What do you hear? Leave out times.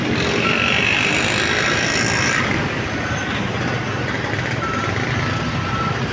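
Steady road noise from a motorcycle riding in city traffic: its engine running under a wash of wind and tyre noise on a wet road, with other motorbikes, a truck and a bus close by.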